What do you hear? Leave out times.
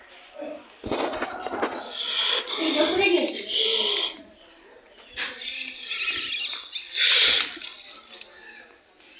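Indistinct human voices talking in short, broken stretches.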